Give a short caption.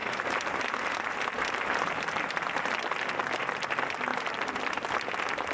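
Audience applauding.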